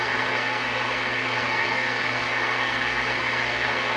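Tram Titan II CB base station's receiver playing steady band static, an even hiss with a low steady hum under it, with the channel open and nobody transmitting.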